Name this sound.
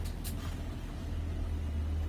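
vehicle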